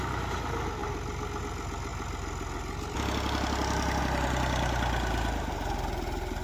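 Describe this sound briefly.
Fiat 480 tractor's three-cylinder diesel engine running steadily while its front blade pushes soil. The sound jumps abruptly in level and tone a few times.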